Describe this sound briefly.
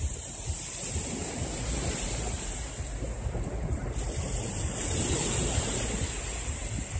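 Small sea waves washing onto a sandy beach, with wind buffeting the microphone in a low rumble and a steady high hiss.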